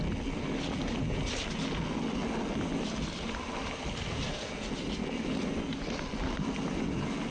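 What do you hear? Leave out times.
Trek Fuel EX 9.8 29 mountain bike riding a wet singletrack trail: tyres on wet dirt and roots, with the bike knocking and rattling over bumps and wind on the microphone.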